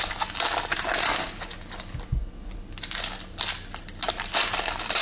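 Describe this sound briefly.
Foil Panini Prizm Football card packs being handled and torn open by hand, the foil wrappers crinkling and ripping in irregular bursts.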